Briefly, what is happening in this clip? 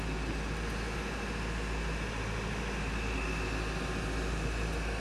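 Rhine car ferry's diesel engine running steadily during the crossing: a constant low drone with a deep rumble beneath it.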